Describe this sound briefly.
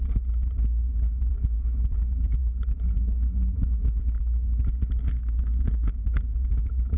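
Steady low rumble of wind and vibration on a bike-mounted camera's microphone as a trail bike rolls along a dirt singletrack, with many small clicks and rattles from the bike and mount over the rough ground.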